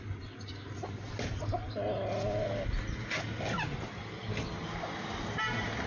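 Free-ranging chickens clucking. There is a wavering, drawn-out call lasting about a second, starting two seconds in, and a short, loud squawk near the end.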